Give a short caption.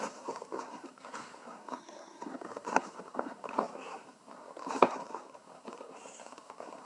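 Plastic toy packaging being crinkled and torn open by hand: irregular crackles and rustles.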